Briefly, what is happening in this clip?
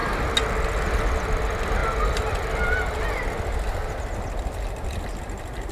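Wind rumbling on the microphone and bicycle noise while riding.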